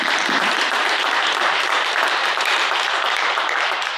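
Audience applauding: many hands clapping densely, beginning to die away near the end.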